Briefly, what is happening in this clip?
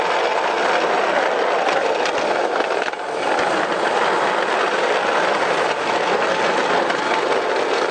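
Maxitrak Alice miniature live-steam locomotive and its riding car running along the track, with a steady clatter and rumble of wheels on the rails and an odd knock over the joints.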